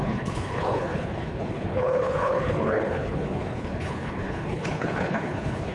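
Indistinct background voices over steady room noise, with a louder pitched, speech-like stretch lasting about a second, one and a half seconds in.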